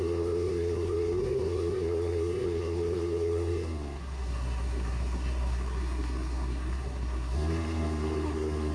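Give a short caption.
SkyTrak 10054 telehandler's diesel engine running under hydraulic load as the boom is extended and retracted, its speed stepping up and down.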